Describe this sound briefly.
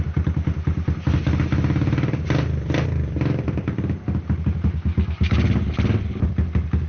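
Suzuki GD110's single-cylinder four-stroke engine running at idle on a newly fitted Mikuni PWK 28mm flatslide carburettor, a steady pulsing beat.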